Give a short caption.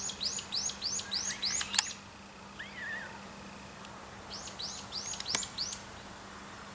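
Common kingfisher calling.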